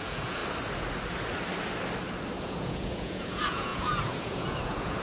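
Steady rushing sea and wind noise, with a short squeaky call about three seconds in.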